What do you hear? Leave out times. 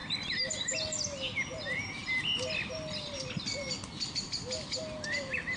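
Birdsong: several small birds chirping and trilling.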